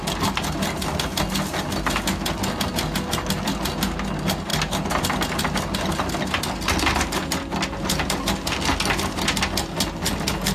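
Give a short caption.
Electric anchor windlass hauling in chain.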